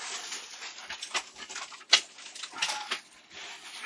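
Plastic packaging bags crinkling and rustling as they are handled and opened, in irregular crackles with a sharp loud one about two seconds in.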